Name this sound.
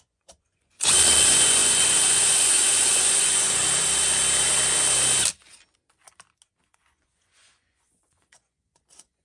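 drill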